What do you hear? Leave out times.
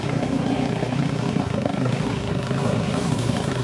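Single-cylinder engine of a Suzuki DR-Z400 dual-sport motorcycle running steadily under light throttle as it rides through a shallow river crossing, growing a little louder as it approaches, with its wheels splashing through the water.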